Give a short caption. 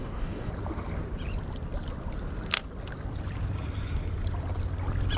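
Wind buffeting the microphone in a low rumble, with waves washing against the jetty rocks.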